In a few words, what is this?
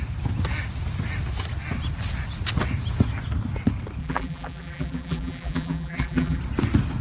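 bird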